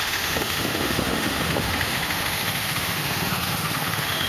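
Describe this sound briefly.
Two-wheeler engine running steadily amid town street traffic.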